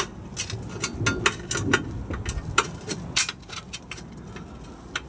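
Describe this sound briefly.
Irregular metallic clinks, taps and scrapes as a thin plate is handled and fitted against the back of an engine block.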